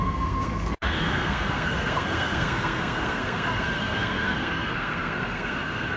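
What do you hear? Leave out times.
Storm wind whistling: a steady high tone over a continuous rush of wind noise.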